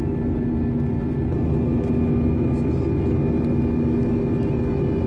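Cabin noise of an Airbus A320-family airliner in flight: a steady, loud drone of the jet engines and airflow with a few steady humming tones over it.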